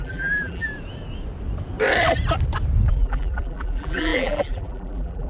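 Two loud, harsh vocal outbursts about two seconds apart, over low wind rumble: a man reacting to a Bean Boozled jelly bean that may be the vomit flavour.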